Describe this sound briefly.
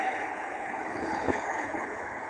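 Southeastern Class 395 Javelin electric train passing close by at speed.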